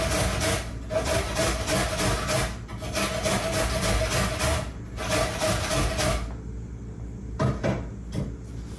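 Rapid, even scraping or rubbing strokes, about five a second, in runs of a couple of seconds with brief pauses, stopping about six seconds in; then two light knocks.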